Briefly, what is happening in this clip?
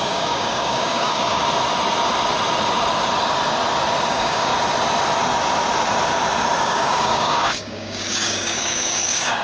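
Cleanfix TW 300 wash-vacuum (carpet and upholstery cleaner) running: a steady rushing of air with a faint whine.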